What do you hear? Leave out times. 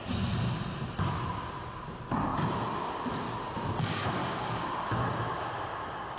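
Racquetball rally: the rubber ball smacking off racquet strings, the front and side walls and the hardwood floor again and again, each hit ringing in the enclosed court's echo.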